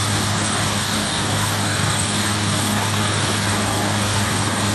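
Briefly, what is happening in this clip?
Super Puma rescue helicopter idling on the ground with its rotors turning: a steady low rotor hum under dense engine noise, with a thin high turbine whistle.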